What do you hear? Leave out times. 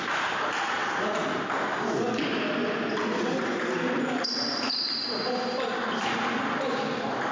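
Table tennis ball clicking off bats and the table in rallies, a quick run of sharp ticks throughout, with voices talking in the background.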